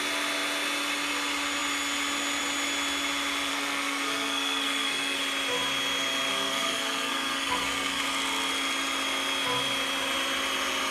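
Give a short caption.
Electric hand mixer running steadily as its beaters whip egg whites into stiff snow.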